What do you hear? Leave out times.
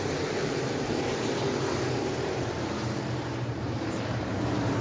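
Engines of a pack of dirt-track super stock race cars running steadily as they circle the track.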